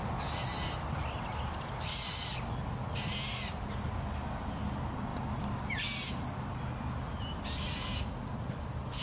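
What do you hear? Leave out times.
Birds giving harsh alarm calls over and over, many of them short falling cries, mobbing a great horned owl: the commotion that signals a predator nearby.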